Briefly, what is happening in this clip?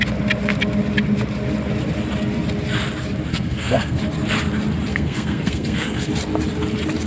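Scattered light knocks and steps.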